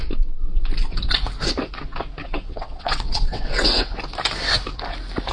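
Close-miked biting and chewing of a piece of braised pork belly: a quick, irregular run of mouth clicks throughout.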